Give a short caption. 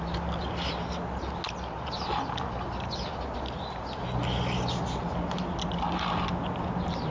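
Someone eating blood cockles.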